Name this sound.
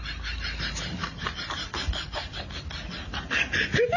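laughter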